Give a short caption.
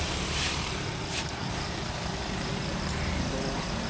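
A steady low engine hum, with a few faint clicks and knocks over it.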